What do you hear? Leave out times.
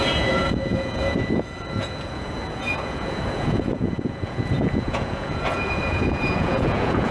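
AnsaldoBreda Sirio low-floor trams on curved street track.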